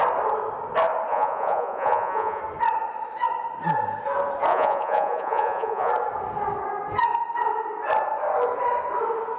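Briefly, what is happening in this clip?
Many dogs in shelter kennel runs barking at once, loud and continuous, one bark overlapping the next without a break.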